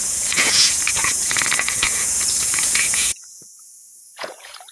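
Bare feet crackling and snapping through dry leaf litter and twigs, over a steady high hiss. About two-thirds of the way through the sound cuts off abruptly to a much quieter background, with a soft splash of river water near the end.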